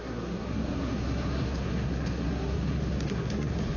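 Car engine and road noise heard from inside the cabin as the car drives slowly along, growing louder about a second in, with a steady low engine tone and a few light clicks.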